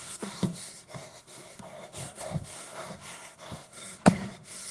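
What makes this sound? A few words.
breathing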